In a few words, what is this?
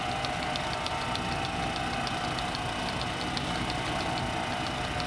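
polishing machine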